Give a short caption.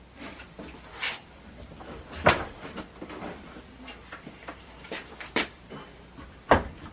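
Irregular knocks, clunks and short scrapes as a metal radio chassis and the wooden uprights of a bench fixture are handled and shifted into position on a wooden workbench.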